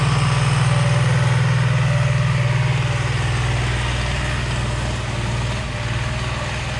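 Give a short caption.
Engine of a heavy earthmoving machine pushing dirt, running close by as a steady low drone.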